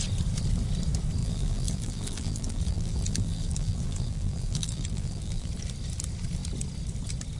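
Wood fire crackling, with scattered sharp pops over a steady low rumble.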